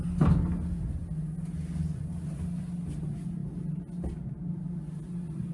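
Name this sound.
elevator door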